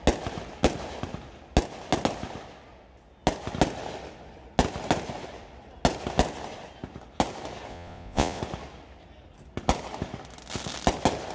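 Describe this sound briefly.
Fireworks and firecrackers going off one after another.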